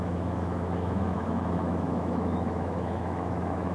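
Distant helicopter flying low: a steady low drone of its rotor and engine.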